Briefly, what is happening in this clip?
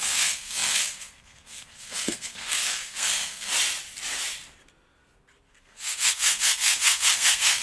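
Boiled bulgur wheat rustling and hissing in a wooden-rimmed wire-mesh sieve (kalbur) as it is worked by hand.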